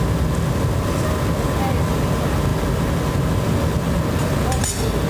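Steady roar of a glassblowing studio's gas-fired glory hole and furnaces, with a brief sharp click near the end.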